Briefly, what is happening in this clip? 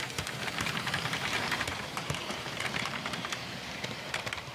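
Model freight train rolling on sectional track: a dense patter of wheel clicks over the rail joints.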